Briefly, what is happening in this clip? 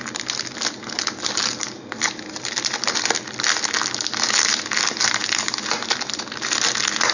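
Thin clear plastic bag crinkling and crackling as fingers work at it and pull at a yellow tape strip on it. The crinkling comes in uneven bursts.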